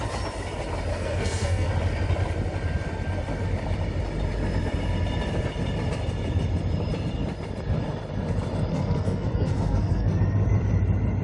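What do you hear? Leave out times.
Diesel locomotive hauling a short passenger train past, its engine rumble and wheel noise growing louder as it approaches and staying loud as it passes.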